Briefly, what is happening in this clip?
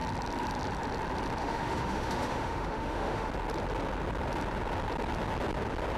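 Armstrong MT500 military motorcycle's single-cylinder Rotax engine running steadily while the bike rides uphill, loud and unbroken.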